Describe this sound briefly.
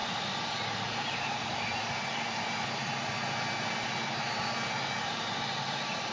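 Electric heat gun blowing steadily, held over canvas to melt a rubbed-in beeswax and linseed oil paste into the fabric.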